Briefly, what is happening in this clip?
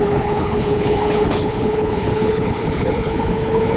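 Indian Railways EMU local train gathering speed, heard from an open coach doorway.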